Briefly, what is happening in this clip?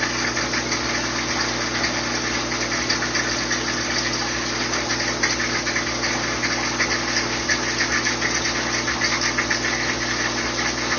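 Aquarium pump running: a steady hum under an even hiss, with small irregular crackles.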